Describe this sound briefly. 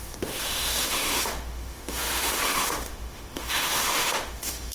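Trading-card packs and their box packaging being torn open and handled.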